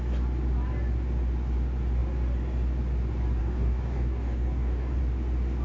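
Steady low mechanical hum, constant in level throughout.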